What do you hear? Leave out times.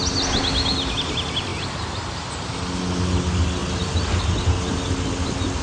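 Songbird singing.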